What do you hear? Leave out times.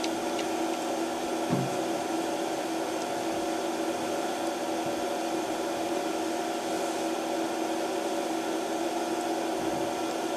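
Steady machine hum, like a fan or motor.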